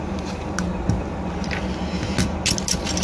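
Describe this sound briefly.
Small metal parts clattering and jingling in two quick bursts.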